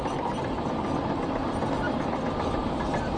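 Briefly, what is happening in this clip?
Shantui crawler bulldozer's diesel engine running steadily under load with its steel tracks clanking as the blade pushes rock and soil.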